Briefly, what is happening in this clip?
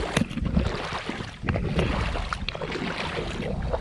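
Shallow sea water sloshing and splashing around legs wading in it, with scattered small splashes and clicks, under a rumble of wind on the microphone.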